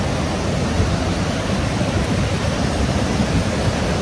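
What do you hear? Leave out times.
River water rushing steadily over granite cascades, a continuous even rush with no breaks.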